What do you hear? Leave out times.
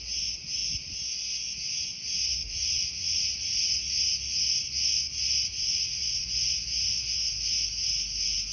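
A dense chorus of cicadas, a loud continuous high-pitched buzz that pulses in a quick, regular rhythm.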